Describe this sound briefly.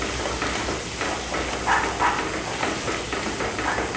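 Tomato purée and chilli powder frying in oil in a pan, a steady sizzle, while a wooden spatula stirs it with soft irregular scrapes against the pan.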